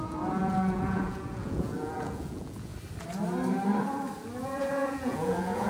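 Cattle mooing, several long calls overlapping and following one another, growing loudest near the end.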